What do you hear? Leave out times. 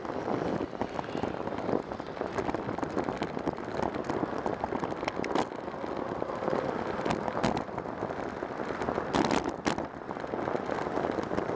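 Road and wind noise of a bicycle ride on a city street, picked up by a camera on the bike: a rough, crackling rush with sharp knocks from bumps in the pavement.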